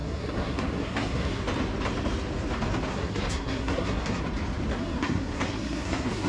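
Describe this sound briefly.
Empty log flatcars of a Portland and Western freight train rolling over a wooden trestle: a steady rumble with wheels clicking over the rail joints.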